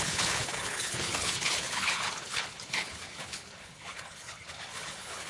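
An excavator tearing into a Quonset hut: the wall cracking and crunching apart and debris crashing down, in a dense run of breaks that is loudest over the first three seconds and then thins out.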